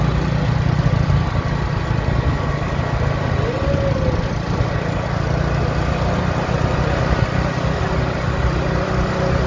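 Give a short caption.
Steady rumble of a motorbike ride: the engine running at an even pace, with road and wind noise on the microphone.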